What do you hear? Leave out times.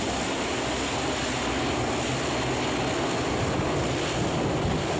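Airliner engines running loud and steady as the aircraft passes close, with a high whine over a dense roar.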